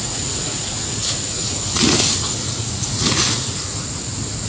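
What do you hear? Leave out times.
Rooster's wings flapping in short bursts.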